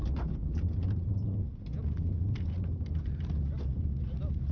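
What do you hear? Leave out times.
Indistinct talking among soldiers over a steady low rumble.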